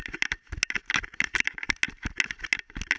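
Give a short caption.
A dog running through snow, heard from a camera strapped to its harness.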